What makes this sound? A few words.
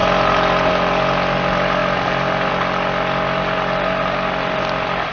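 outboard motor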